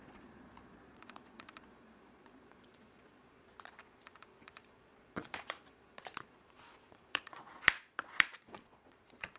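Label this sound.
nail stamping tools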